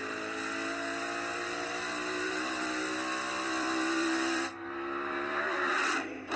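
Race car engine running, with pitch that rises slightly, under a loud steady hiss that cuts off abruptly about four and a half seconds in. Near the end come two short, loud rushes of noise.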